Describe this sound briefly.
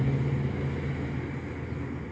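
A steady low motor hum with a rushing noise over it, slowly fading.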